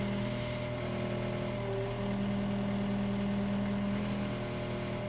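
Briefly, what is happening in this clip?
John Deere 316GR skid steer's diesel engine running steadily, heard from inside the open cab, its pitch shifting slightly a few times as the machine is driven.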